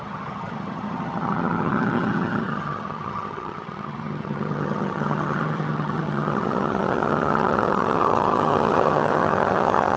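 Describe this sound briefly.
Scania 164 580's 16-litre V8 diesel, loud, pulling a truck and trailer past. It grows louder as it approaches.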